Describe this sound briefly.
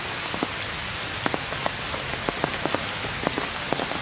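Heavy rain falling steadily on tree foliage, a dense hiss full of separate drop hits.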